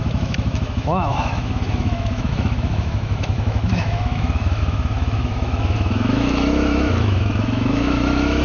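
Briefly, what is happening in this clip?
Dirt bike engine running at low revs down a steep, rough descent, its pitch rising and falling several times as the throttle is blipped.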